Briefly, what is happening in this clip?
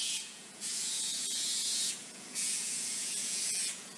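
Esatec Turbotec window patching machine running.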